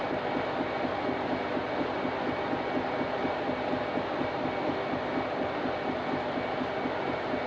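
Loud, steady machinery noise aboard a fishing trawler: the ship's engine and deck gear running with a fast, even throb.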